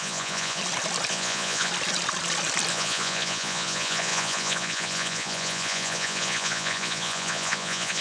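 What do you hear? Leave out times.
Recorded rain sound: a steady, even hiss of falling rain with no let-up.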